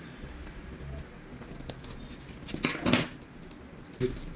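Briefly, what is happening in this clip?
A microSD memory card's packaging being handled and opened by hand: scattered clicks and crackles.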